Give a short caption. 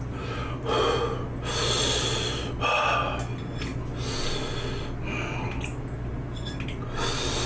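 A man breathing hard through his mouth while eating extremely spicy noodles.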